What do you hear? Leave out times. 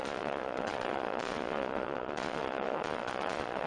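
Fireworks display: aerial shells bursting and crackling in quick succession, a dense, continuous barrage of bangs with no gap between them.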